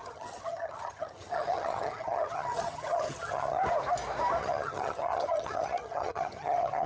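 Dogs barking and yelping faintly, many short calls overlapping, growing busier about one and a half seconds in.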